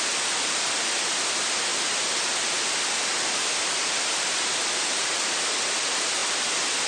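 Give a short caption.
Steady, loud hiss of an unsquelched FM receiver, an SDR# software radio in FM mode tuned near 29.52 MHz on 10 metres, with no station transmitting on the channel.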